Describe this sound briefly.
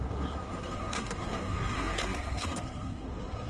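Antique manual typewriter being typed on: sharp keystroke clacks, coming irregularly in quick runs with short pauses, over a steady low rumble.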